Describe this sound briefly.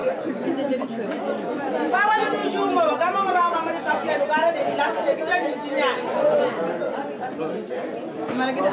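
A woman speaking into a microphone, with chatter in the background.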